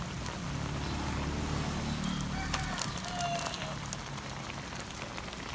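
A pan of braised round scad simmering, its liquid bubbling and crackling, with a few soft knocks as tomato wedges are tipped in from a bamboo basket.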